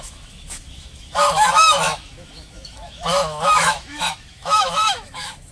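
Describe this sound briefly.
Domestic greylag-type geese honking in about five bursts of several quick calls each.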